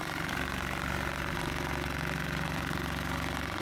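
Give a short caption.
Automatic industrial pattern sewing machine stitching at speed, its needle making a rapid, even clatter over a steady motor hum.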